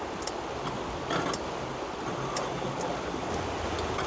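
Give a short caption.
Wind buffeting the microphone.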